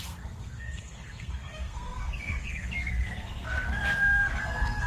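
Birds calling: a scatter of short chirps and calls, then one long held call starting near the end, over a steady low rumble.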